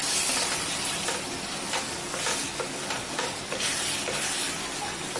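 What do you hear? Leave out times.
Karandi (tiny shrimp) in masala sizzling in a nonstick pan, a wooden spatula stirring and scraping through them with short sharp scrapes. The shrimp have let out their water and are still wet, cooking down until the water is gone and the oil separates.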